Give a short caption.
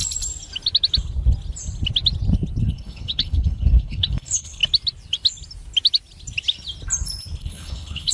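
European goldfinch singing.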